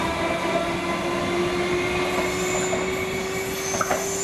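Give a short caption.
Melbourne Metro electric suburban train pulling away from the platform.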